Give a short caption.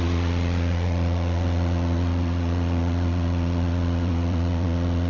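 Cessna 172's piston engine and propeller droning steadily in flight, heard from inside the cockpit.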